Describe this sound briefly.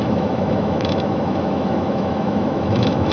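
A car driving at low speed on a wet road: steady engine and tyre noise throughout.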